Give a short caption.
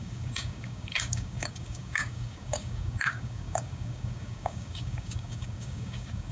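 Kinetic sand being squeezed and packed together in the hands.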